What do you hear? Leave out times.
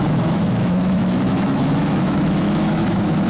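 Several banger racing cars' engines running hard together as the pack races around the oval, loud and continuous, their pitches rising and falling as the drivers accelerate and lift.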